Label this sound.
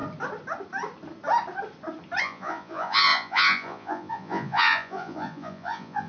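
puppy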